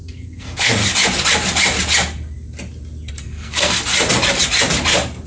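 Hand file in a chainsaw file guide rasping across the cutters of a dull saw chain, in two sets of about five quick push strokes with a short pause between the sets.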